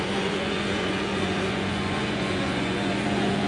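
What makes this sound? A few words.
harvester engine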